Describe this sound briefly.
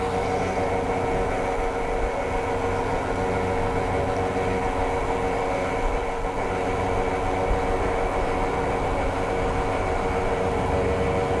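Hero XPulse 200 4V's single-cylinder engine running at a steady cruise under way.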